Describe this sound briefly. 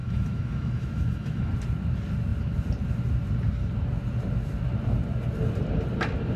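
Shinkansen bullet train running at speed, heard from inside the passenger car: a steady low rumble of wheels on rail and rushing air.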